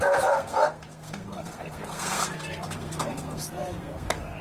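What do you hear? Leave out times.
Low, unintelligible chatter of spectators at an outdoor baseball game.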